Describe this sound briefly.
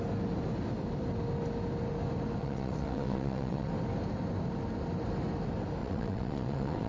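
Cabin noise inside an Airbus A321 descending on approach: a loud, steady roar of engines and airflow with a steady hum running underneath.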